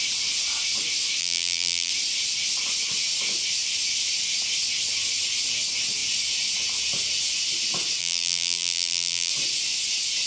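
Loud, steady chorus of summer cicadas: a dense, high, shimmering hiss that does not let up.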